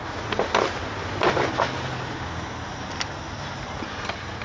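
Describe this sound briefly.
A few light clicks and knocks of work under the hood, pressing the plastic engine cover back into place.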